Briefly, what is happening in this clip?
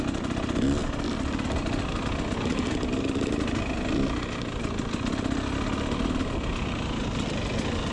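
Single-cylinder two-stroke engine of a 2021 Husqvarna TE250i dirt bike running, with brief rises in revs from the throttle several times.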